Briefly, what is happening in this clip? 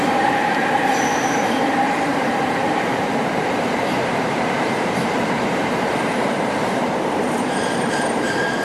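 Passenger train running, heard from inside the carriage: a steady rumble of wheels on the track.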